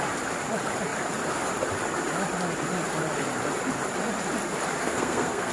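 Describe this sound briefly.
Fast, muddy river water rushing over shallow rapids: a steady wash of noise.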